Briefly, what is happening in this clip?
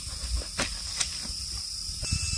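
Dry leaf litter and stiff rolled tree bark crackling and clicking as they are handled and stepped on, in scattered sharp snaps. A steady high-pitched drone runs underneath.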